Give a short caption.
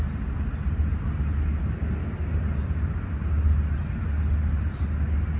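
Steady low outdoor rumble, with a few faint high chirps now and then.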